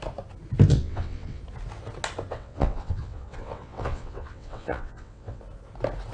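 Plastic shrink-wrap and a cardboard trading-card box handled by gloved hands: irregular crinkles, crackles and rustles, with a thump about a second in.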